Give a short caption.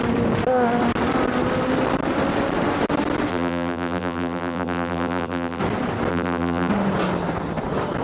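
Vehicle engine and road noise with wind on the microphone, heard from a vehicle in highway traffic.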